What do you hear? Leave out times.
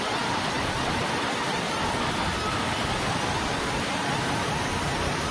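Loud, steady, hiss-like din with no clear beat: a large DJ sound system and its crowd, overloading the phone's microphone into harsh noise.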